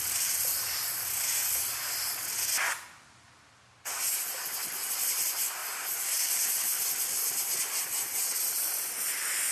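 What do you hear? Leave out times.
Compressed-air blow gun hissing as it blasts air through a pleated paper engine air filter from the inside out, clearing dust from the used element.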